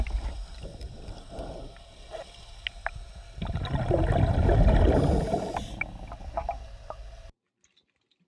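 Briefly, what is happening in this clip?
A camera plunges into seawater with a splash, and the sound turns to muffled underwater noise.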